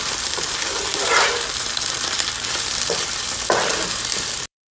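Slotted wooden spatula stirring sago pearls in a nonstick frying pan over the heat, with a soft frying sizzle and scraping. A couple of sharp knocks of the spatula on the pan come past the three-second mark, and the sound stops abruptly near the end.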